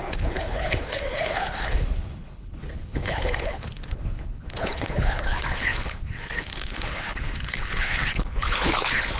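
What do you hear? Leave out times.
Clothing and hands rubbing and rustling against the microphone of a body-worn camera, over a steady low wind rumble, with scattered small clicks of handling.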